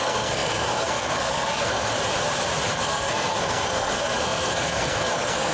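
Restaurant gas wok burner running full, a steady roar, with pork and peppers sizzling in the wok as a ladle stirs and tosses them.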